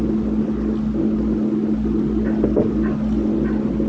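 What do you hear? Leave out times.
Steady low background hum.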